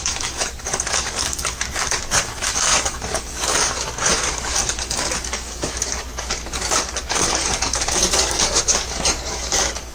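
Aluminium foil crinkling and crackling as it is peeled back off a disposable foil baking tray, a rapid irregular run of crackles that stops about nine and a half seconds in.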